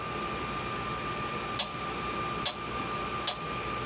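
Heat gun blowing steadily with a constant whine, heating a pump's brass shaft sleeve to soften the glue holding it on. Three sharp clicks come about a second apart over it.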